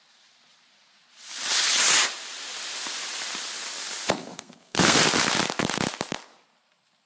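A 6-inch rocket firework buried in the ground ignites about one and a half seconds in with a loud rushing hiss that burns for about three seconds while smoke pours out of the earth. A sharp crack follows, then about a second and a half of rapid crackling pops, which cut off suddenly.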